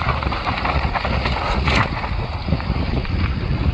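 Mountain bike descending fast over a rocky dirt trail: tyres crunching on loose stones, with rapid knocks and rattles from the chain and frame, over a steady rush of wind on the microphone.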